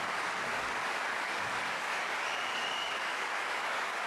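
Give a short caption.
Large audience applauding steadily.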